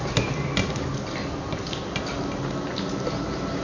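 Soft wet eating sounds: chewing with small mouth clicks and fingers squishing rice with curry on a steel plate, with a couple of sharper clicks in the first second.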